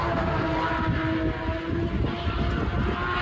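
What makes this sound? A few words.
vehicle engine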